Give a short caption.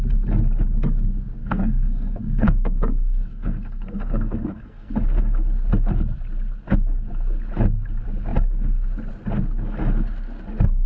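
Wind buffeting the microphone as a low, heavy rumble, with water slapping and splashing against the hull of an Optimist dinghy sailing in choppy water: many short, irregular knocks and splashes throughout.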